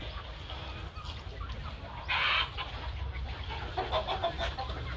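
A flock of free-range village chickens clucking, with scattered short calls that cluster about four seconds in. A short, loud, harsh burst comes about two and a half seconds in.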